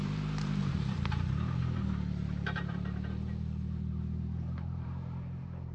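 Valmet 500 tractor's diesel engine firing and running unevenly after long storage, its speed wavering at first, then holding steady while slowly getting quieter. It runs lazily, short of fuel, which the owner puts down to a clogged fuel filter.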